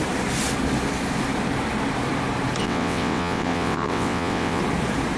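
Steady background hum and hiss, with two faint clicks about two and a half seconds in.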